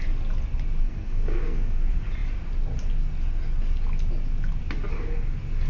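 Spatula stirring thick sambar in a nonstick pan: soft wet sloshing with a few light taps and scrapes of the spatula against the pan, over a low steady hum.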